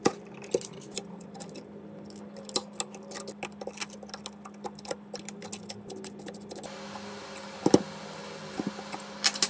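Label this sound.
glass breaking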